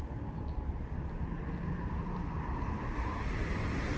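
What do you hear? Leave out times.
Road traffic on a multi-lane arterial street: engine rumble and tyre noise from passing cars.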